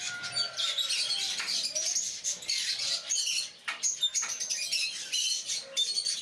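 Many caged birds chirping and chattering together in a dense, continuous chorus of short high calls, with one long, slightly falling whistled note at the start and a few scattered clicks.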